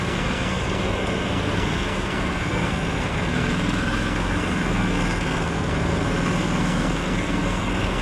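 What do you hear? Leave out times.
Vehicle engine running steadily under way, with a constant hum and slight shifts in pitch.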